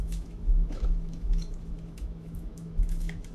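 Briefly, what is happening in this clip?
Trading cards and their packaging being handled on a table: scattered light clicks and rustles with a few soft thumps, over a faint steady hum.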